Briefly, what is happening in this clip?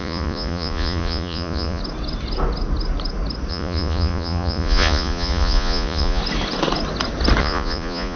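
Birds calling around a garden bird table.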